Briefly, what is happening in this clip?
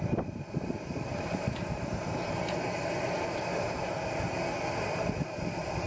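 Blackstone 12 hp oil engine being started, its flywheel turning.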